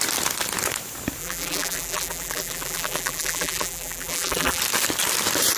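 Clear plastic polybag crinkling as the folded flannel shirt sealed inside it is handled and turned over. Faint, with a quieter stretch in the middle and denser crinkling again from about three and a half seconds in.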